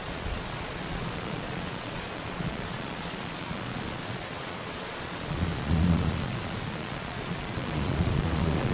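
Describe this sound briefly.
Steady rain hissing.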